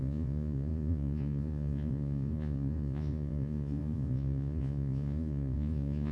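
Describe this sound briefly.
A steady low hum, the loudest sound throughout, with faint scattered clicks of a hand screwdriver driving screws into a board.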